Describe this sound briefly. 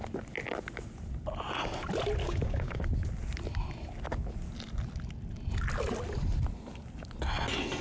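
Handling noise of a striped bass being lifted from the water by hand and carried up a concrete canal bank: scattered clicks, knocks and footsteps.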